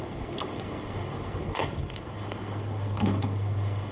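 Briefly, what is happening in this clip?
Scattered sharp clicks and taps of a hand wrench and metal fittings being handled as bolts at the windshield header are worked with a 10 mm wrench, coming at irregular intervals, some in quick pairs or clusters.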